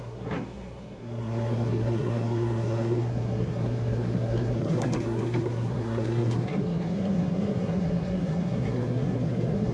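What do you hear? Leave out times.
JCB 3DX backhoe loader's diesel engine running steadily as it loads soil and stones into a tipper truck, with scattered knocks and rattles of stones landing in the steel body.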